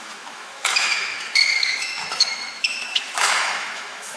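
A badminton rally: sharp racket strikes on the shuttlecock, roughly one every second, with shoes squeaking briefly on the court floor between them, in a large echoing hall.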